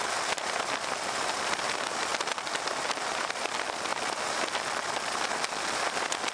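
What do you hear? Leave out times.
Steady rush of airstream and engine noise in the open cockpit of a PT-13 Stearman biplane in flight, the wind buffeting the microphone.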